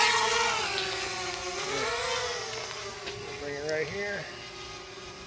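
Blade 200 QX quadcopter's motors and propellers rising in pitch as it throttles up and lifts off. They then settle into a steady hover whine that wavers with small throttle corrections.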